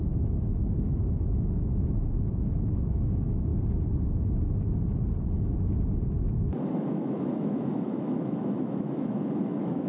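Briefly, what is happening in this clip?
RAF Voyager tanker aircraft noise in three stretches: a steady hum with a held whine as it sits on the ramp.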